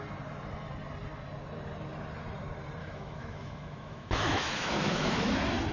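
Surface-to-air missile launched from a wheeled air-defence missile vehicle: a sudden, very loud rush of rocket motor about four seconds in, lasting about a second and a half, then easing into a lower roar as the missile climbs away. Before the launch, a steady background rumble.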